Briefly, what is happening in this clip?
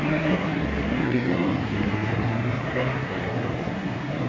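Road traffic: several car engines passing through a junction, with a continuous rumble and engine notes rising and falling as the vehicles move off and go by.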